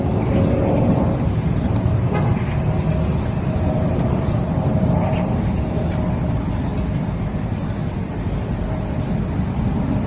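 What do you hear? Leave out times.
Steady low rumble of vehicle engines.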